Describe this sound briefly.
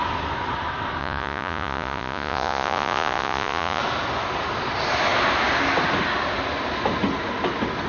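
Electric commuter train running past, its wheels clicking over rail joints.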